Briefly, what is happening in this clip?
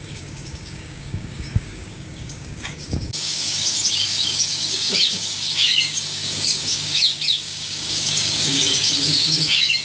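Caged birds chirping over and over against the steady hiss of a polyurethane foam spray gun.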